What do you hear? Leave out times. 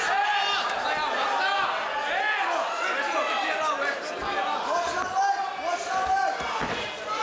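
Fight crowd and cornermen shouting during an MMA bout: many overlapping voices calling out at once, with a few short thuds.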